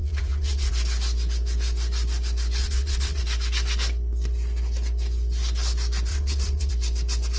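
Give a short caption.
Sandpaper rubbed quickly back and forth by hand over the wooden handle end set in the eye of an axe head, sanding it flush, over a steady low hum.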